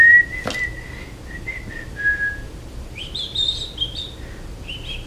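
A person whistling a few idle notes: a held note that slides up and then steps down, then a higher run of short notes. A sharp click comes under a second in.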